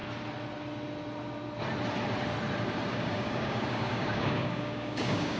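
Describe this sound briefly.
Automatic roll-forming machine for C, Z and U steel profiles running.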